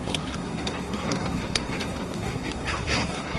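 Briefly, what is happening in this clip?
Eating from a metal camping pot: a spoon clicking and scraping against the pot, with the mouth sounds of eating.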